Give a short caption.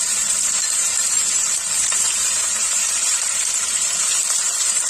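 Green mango slices sizzling steadily in hot oil in a wok.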